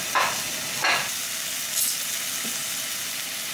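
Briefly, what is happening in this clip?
Onions sizzling in oil in a stainless-steel frying pan on a gas stove.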